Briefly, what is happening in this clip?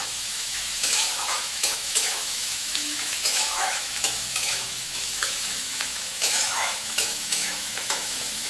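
Chopped onions sizzling in hot oil in a steel kadai, being fried till browned, while a steel spatula scrapes and clinks against the pan as they are stirred.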